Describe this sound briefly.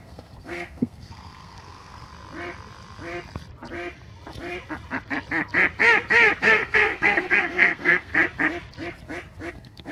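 Live decoy hen duck quacking over and over.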